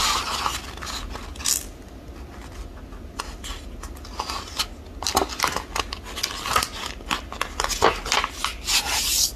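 A sheet of paper being folded into a paper airplane by hand: soft rustles and scrapes with light taps. There is a brief rustle at the start, a quiet gap, then denser handling from about the middle on.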